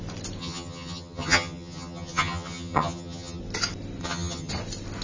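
Thick buckwheat-flour and grated-potato batter being stirred in a bowl, with irregular light clicks of the utensil against the bowl.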